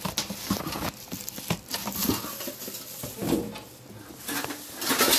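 A boxed toaster oven being pulled out of its cardboard carton: knocks, clatter and rustling of cardboard and packing, with a longer scraping rustle about four and a half seconds in.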